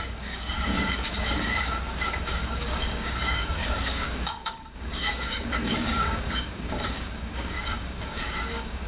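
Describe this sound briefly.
Wire whisk scraping and clicking against a frying pan in quick strokes as butter and flour are whisked into a roux, with the roux sizzling in the pan as the flour cooks in the butter.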